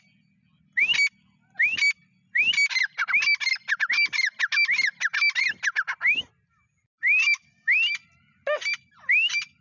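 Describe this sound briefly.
Grey francolin calling.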